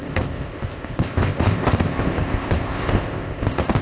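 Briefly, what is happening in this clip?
Aerial fireworks display: shells bursting in a dense barrage.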